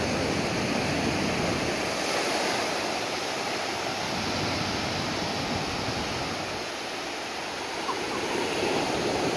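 Surf breaking and washing up the beach in a steady rush of small waves.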